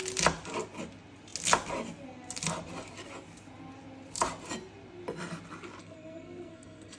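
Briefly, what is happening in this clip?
Chef's knife slicing cabbage on a bamboo cutting board.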